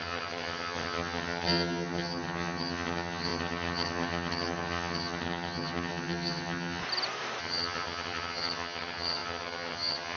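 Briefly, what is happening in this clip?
Steady rain.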